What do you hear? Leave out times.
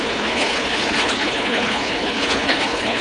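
Inside a VMZ-100 trolleybus on the move: a steady electric hum over rattling road noise.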